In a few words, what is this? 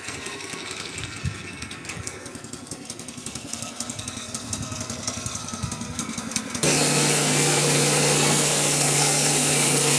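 bandsaw mill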